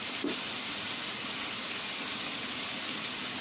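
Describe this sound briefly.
Beef burger patties sizzling on an electric griddle: a steady frying hiss, with a few sharp clicks scattered through it.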